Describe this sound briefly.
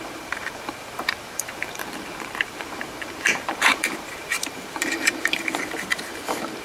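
Small irregular clicks and taps of wires being pushed down into the tight push-in connectors of a self-contained mobile-home light switch with a screwdriver, plastic switch body handled in the fingers. A few clicks stand out louder than the rest.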